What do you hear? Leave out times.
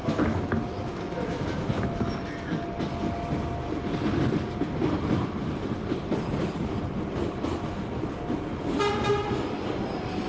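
A New York City subway 7 express train running at speed, heard from inside the car: a steady rumble and clatter of wheels on rail, with long, slowly gliding squeal tones.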